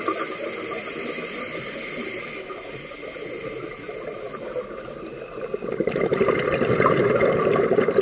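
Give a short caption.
A scuba diver's regulator breathing, heard underwater.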